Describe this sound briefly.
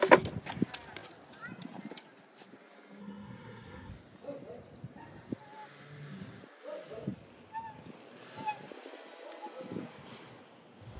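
A BMX bike being lifted out of its wooden stand.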